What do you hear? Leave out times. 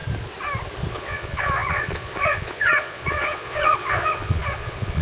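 Hunting dog baying while running a rabbit.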